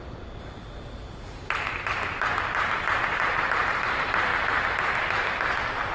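A small audience applauding, starting a little under one and a half seconds in. One clapper stands out with loud, even claps about three a second over the softer patter of the rest. The applause fades toward the end.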